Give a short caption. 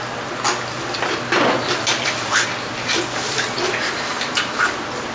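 Eating sounds: chewing and wet mouth smacks, with scattered clicks and taps of a spoon and fingers on the plate and rice.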